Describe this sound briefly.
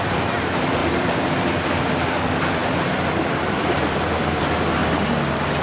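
Powerboat engines running with a steady low hum, under a wash of wind and waves.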